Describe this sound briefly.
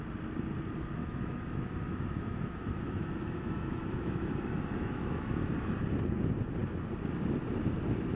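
BMW F850GS Adventure's parallel-twin engine under way with wind rush, easing off as the bike slows.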